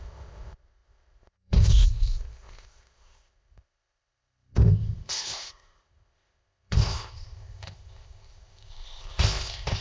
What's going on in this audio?
Sound effects > Human sounds and actions
messy stabber 1
Some supposedly great prompts confuse the program. • Audacity → View → Toolbars → Device Toolbar • select the Audio Host (Windows WASAPI) • choose the correct recording device (Loopback Option) For example, you might see: "Speakers (Realtek High Definition Audio) (loopback)" I increased the volume of each sample separately. I deleted the silent gaps. I increased the volume of the pre-attack and after-decay regions because important events happen there most of the times (not always). • phase difference: introduce 25 ms delay or lead to one channel
stab, homicide, stabber, flesh, massacre, penetration